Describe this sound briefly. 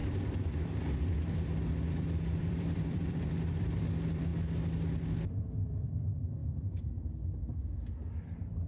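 In-cabin sound of a manual-transmission Ford Mustang being driven: steady engine drone with road noise.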